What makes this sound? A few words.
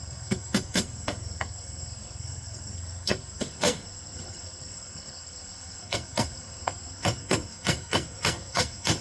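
hammer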